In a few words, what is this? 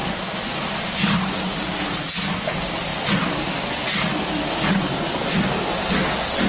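steam locomotive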